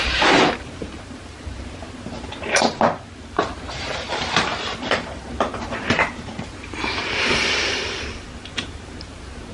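Handling noises: a scatter of sharp knocks and clicks, the loudest about three seconds in, then a soft rustle lasting a second or so near the end.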